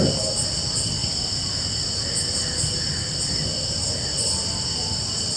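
Insects chirring steadily, a continuous high-pitched background drone.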